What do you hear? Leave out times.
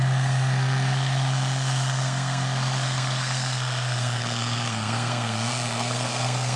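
Oliver 1955 tractor's diesel engine at full throttle, pulling a weight-transfer sled.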